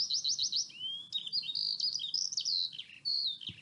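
Birdsong: quick runs of high chirps, with a rising whistle about a second in, then varied short whistled phrases.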